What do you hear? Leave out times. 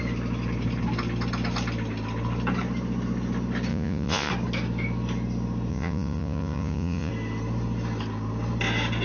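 JCB 3DX backhoe loader's diesel engine running steadily under load as it digs and loads soil, with two sharp knocks.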